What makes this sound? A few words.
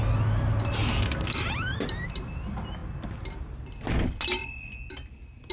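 thump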